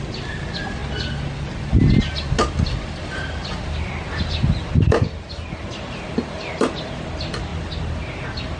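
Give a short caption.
Meat cleaver chopping chicken wings into pieces on a wooden cutting board.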